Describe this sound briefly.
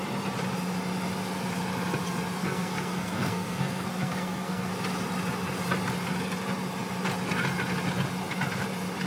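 Hyundai crawler excavator's diesel engine running steadily with a constant hum as it works its hydraulics.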